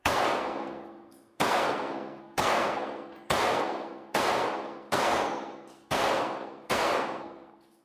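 Ruger Security 9 Compact 9mm pistol firing nine shots of Federal Syntech about a second apart, the last near the end. Each shot rings and echoes off the indoor range's walls as it fades.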